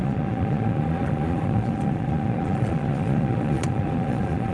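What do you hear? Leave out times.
Airbus A350 cabin noise in flight on approach: the steady hum and rush of its Rolls-Royce Trent XWB engines and the airflow, heard through the cabin.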